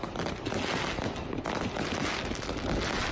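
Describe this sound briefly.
Fireworks display: many aerial shells and rockets bursting and crackling one after another without a break.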